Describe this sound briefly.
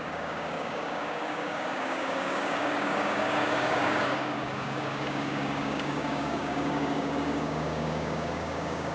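A heavy vehicle's engine running.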